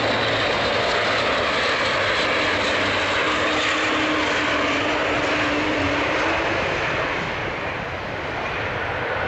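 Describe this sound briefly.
An Airbus A400M's four TP400-D6 turboprop engines on landing approach.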